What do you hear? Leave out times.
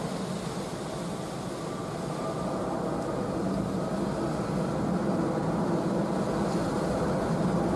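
Jet engines of an Airbus A330-300, Rolls-Royce Trent 700 turbofans, spooling up as the airliner starts its takeoff roll. It is a steady rumble with a whine that grows louder throughout.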